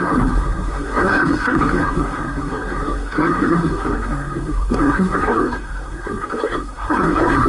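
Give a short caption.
Water slapping and lapping against the hull of a Robalo 24 boat sitting at rest on choppy open water. Irregular knocks and splashes sound over a steady low hum.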